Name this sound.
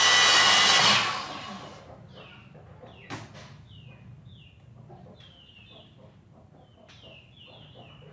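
circular saw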